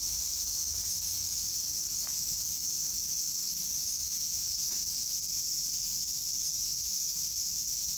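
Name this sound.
insects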